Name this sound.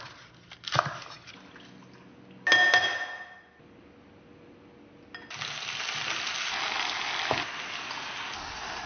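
frying food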